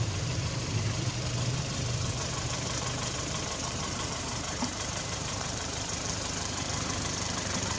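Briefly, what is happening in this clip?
An engine running steadily, a low hum under constant hiss.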